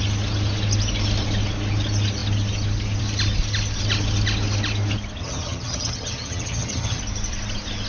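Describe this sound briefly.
A mixed aviary of caged finches, including Gouldian and zebra finches, chirping.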